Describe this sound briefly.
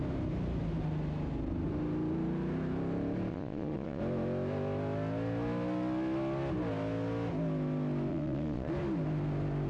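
Fuel-injected 5.0-litre Chevrolet 302 V8 at full race pace, heard from inside the cabin where the engine sits. It revs up hard again and again, with a sharp drop in pitch at each gear change, and stretches where the revs fall away as the driver lifts off.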